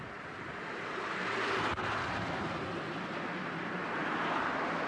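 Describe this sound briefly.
Road vehicle noise.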